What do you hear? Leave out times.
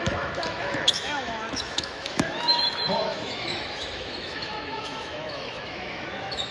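Live sound of a basketball game in a gymnasium: a basketball bouncing on the hardwood floor with sharp knocks, under a steady din of shouting players and crowd voices echoing in the hall.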